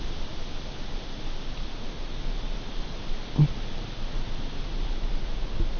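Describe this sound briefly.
Steady rushing outdoor noise of wind and rustling leaves in woodland, with a low rumble on the microphone that rises and falls.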